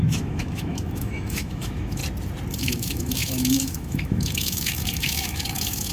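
Water poured in a thin stream from a small hand-held vessel, splashing and dripping, with a run of sharp drip ticks that thickens into a steady splashing hiss about two and a half seconds in.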